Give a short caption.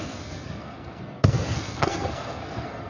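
Aerial firework shells bursting in quick succession.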